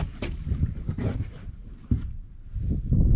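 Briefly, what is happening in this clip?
Irregular low rumbling of wind on the microphone, with scattered knocks and clicks.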